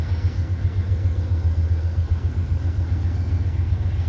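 Amtrak GE P42DC Genesis diesel locomotives standing and idling, a steady low engine drone.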